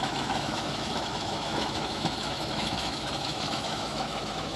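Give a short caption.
Kubota MU5502 tractor's diesel engine running steadily under load while it drives a 42-blade Maschio rotavator through the soil, the spinning tiller blades churning the earth.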